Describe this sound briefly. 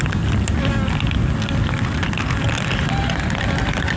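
A group of cats crunching dry kibble from a metal tray: a dense, irregular run of small sharp cracks and clicks over a steady low rumble.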